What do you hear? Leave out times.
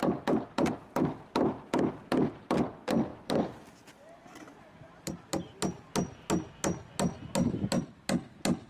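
Claw hammer driving nails into the wooden planking of a boat hull.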